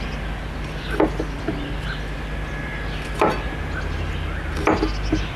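A chef's knife cutting radishes on a wooden cutting board: three separate knocks of the blade on the board, a second and a half to two seconds apart.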